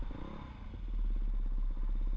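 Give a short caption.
Dirt bike engine revving while being ridden off-road, its pitch rising and falling again and again as the throttle opens and closes, over a heavy low rumble.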